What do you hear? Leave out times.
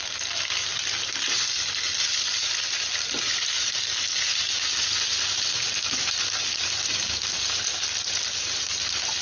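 Oil sizzling steadily in a frying pan as steamed rice balls are turned in a mustard-seed tempering and stirred with a spatula, with scattered light crackles.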